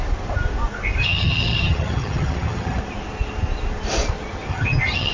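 A songbird singing twice, about four seconds apart; each phrase is a short note followed by a buzzy trill lasting about half a second. A single faint click comes a little after four seconds, over a low rumble.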